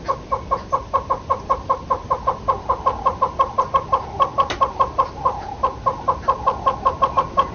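Southern yellow-billed hornbill calling: a long run of short, evenly spaced notes, about five a second, that stops near the end.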